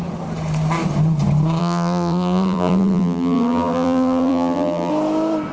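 Rally car engine under hard acceleration. The revs fall at first, then climb steadily for about four seconds and drop sharply near the end at a gear change.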